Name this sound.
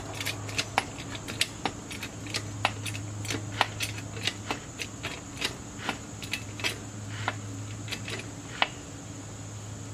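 hand tools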